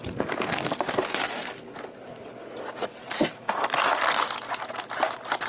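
Plastic shrink-wrap crinkling and tearing as it is stripped off a cardboard trading-card box, in irregular rustling bursts, with the cardboard box being handled and opened.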